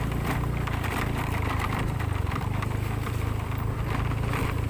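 A small vehicle engine running steadily on the move, a low even hum with a fast fine buzz.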